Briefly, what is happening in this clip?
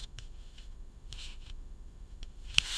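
Handling noise: rustling and scraping with a few sharp clicks, over a steady low hum.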